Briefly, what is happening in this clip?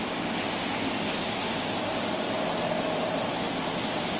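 Steady, even rushing noise from a rotary liquid-filling machine running, with no separate clinks or knocks standing out.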